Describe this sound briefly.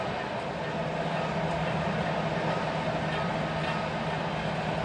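Passenger train running, heard from inside the carriage: a steady rumble and hum.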